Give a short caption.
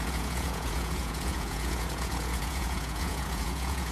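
Pratt & Whitney R-985 nine-cylinder radial engine idling steadily on a ground run after one of its cylinders was replaced.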